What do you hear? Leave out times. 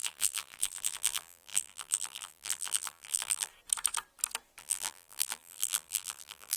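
Typing on a Zebronics Max Plus mechanical keyboard with Outemu blue switches, clicky copies of Cherry MX Blue.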